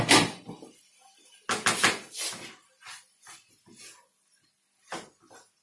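Kitchen clatter of utensils and dishes being set down, then a utensil stirring and scraping a meat filling in a frying pan, with scattered light clicks and one sharper knock near the end.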